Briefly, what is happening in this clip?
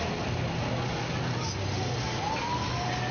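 Glassblowing furnaces running with a steady rushing noise and a slow low pulsing, under faint indistinct voices.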